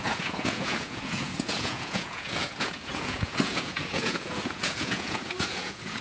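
Hikers' boots crunching and scraping on glacier ice, a steady run of irregular crunches over a hiss of movement noise.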